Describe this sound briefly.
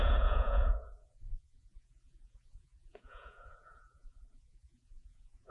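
Human breathing.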